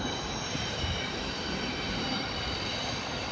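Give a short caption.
Train wheels squealing on the rails as a train rolls slowly through the station tracks: several steady high-pitched tones over a low rolling rumble.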